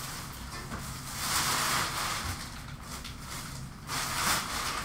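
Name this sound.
trash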